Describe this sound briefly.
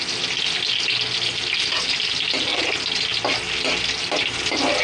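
Chopped garlic and onion sizzling in hot oil in a metal wok, with a metal spatula clinking and scraping against the pan again and again as they are stirred.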